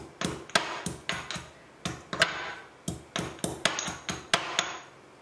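Pestle pounding fresh ginger in a small ceramic mortar: a quick, uneven run of knocks, about three to four a second, with a short ring on each. It stops about four and a half seconds in.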